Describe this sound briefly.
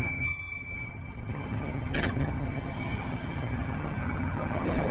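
San Francisco cable car rolling along its track with a steady low hum and rumble.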